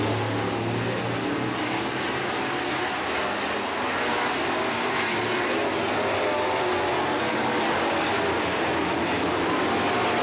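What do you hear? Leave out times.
Dirt-track stock car engines racing around the oval: a loud, continuous engine noise from several cars, swelling and easing as they pass.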